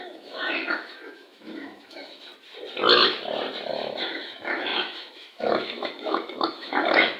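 Young pigs grunting, a run of short irregular calls, loudest about three seconds in.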